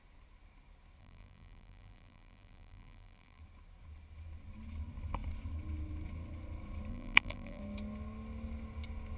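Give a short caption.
An off-road 4x4's engine working hard under load while climbing and crossing soft sand dunes.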